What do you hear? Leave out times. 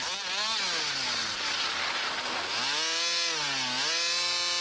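King Motor 30.5cc two-stroke petrol engine of a large-scale RC buggy, heard close up from a camera on the car, revving up and down as the throttle is worked while driving.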